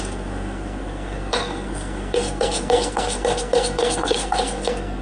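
Metal spoon stirring thick cake batter in a stainless steel bowl. It scrapes, then from about one and a half seconds in it clinks against the bowl about three or four times a second, each clink ringing briefly.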